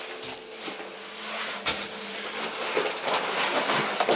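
Fabric and clothing rustling with a few light knocks as a person gets up and handles a backpack strap and gear.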